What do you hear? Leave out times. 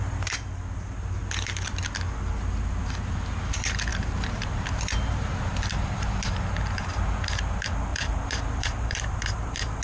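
Small metal clicks and taps from a Daiwa spinning reel being reassembled by hand, over a steady low hum.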